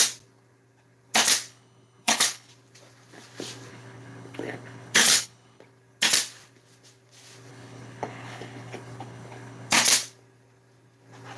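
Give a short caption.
Pneumatic staple gun firing staples into the edge of a tractor seat cover.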